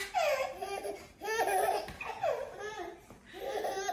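A baby laughing in several bursts of high-pitched laughter.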